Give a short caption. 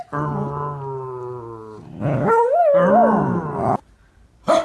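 A corgi howling in three drawn-out calls, the first rising and falling in pitch.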